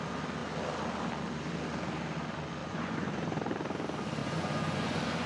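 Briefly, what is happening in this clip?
Military turbine helicopter running close by, a steady loud rotor and engine noise.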